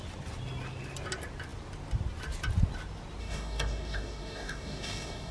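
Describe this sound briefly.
A cloth rag rubbing and scraping on a brake caliper bracket as it is wiped clean, with faint small clicks.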